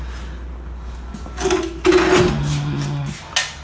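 A man's drawn-out hesitant "uh", over a faint low hum that fades out partway through, with a single sharp click near the end.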